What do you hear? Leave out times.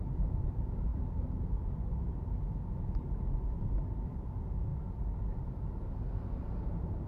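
Car running at low speed in city traffic, heard from inside the cabin: a steady low rumble of engine and tyres, with a faint steady whine above it.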